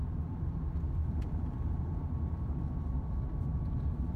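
Steady low road and engine rumble inside a car cabin, the car cruising at about 40 mph, with a faint click about one and a half seconds in.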